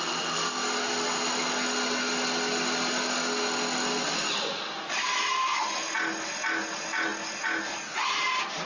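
CNC lathe machining steel screwdriver bits: the spindle and cutting tool run with a steady whirring, drill-like noise. About four and a half seconds in it dips briefly, then resumes with a quick run of regular pulses about two a second.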